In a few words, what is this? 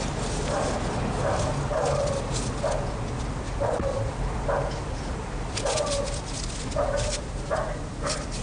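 plastic parts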